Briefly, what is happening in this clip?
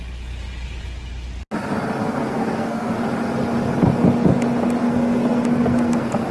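Heavy rain falling steadily, with wind rumbling on the microphone. After a cut, the sound inside a car driving on a wet road.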